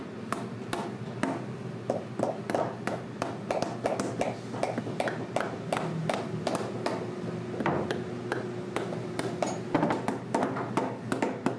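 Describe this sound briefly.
Cobbler's hammer driving small nails into a new heel lift on a boot being resoled.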